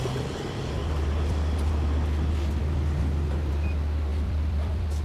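Steady low outdoor rumble, such as traffic or wind on the camera microphone, with a few faint ticks.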